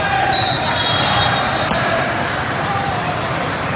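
Sports-hall din of voices, with volleyballs being hit and bouncing on the surrounding courts and one sharp hit about two seconds in. A thin high tone sounds for about a second before the hit.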